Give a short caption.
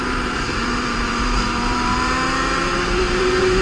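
Motorcycle engine under way at speed.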